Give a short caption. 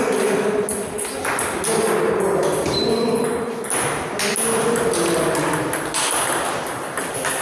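Table tennis ball clicking sharply off the rackets and the table in scattered single hits.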